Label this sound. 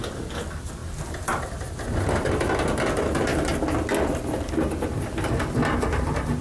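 screwdriver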